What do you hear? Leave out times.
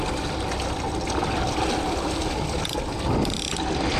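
A boat's Yamaha outboard motor running steadily as the boat moves, with water and wind on the hull, together with the mechanical clicking of a conventional fishing reel being worked by hand.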